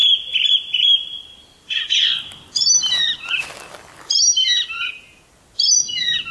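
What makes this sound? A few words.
bird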